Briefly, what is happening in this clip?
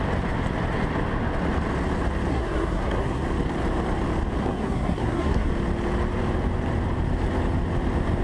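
Go-kart engine running at speed, heard from a camera on the kart, its pitch rising and falling slowly as the driver works the throttle through the corners, over a steady heavy low rumble.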